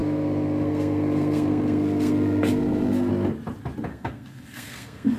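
A steady droning hum with several fixed pitches, which cuts off suddenly about three seconds in, followed by a few light knocks and rustling.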